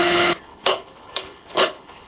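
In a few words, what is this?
mortiser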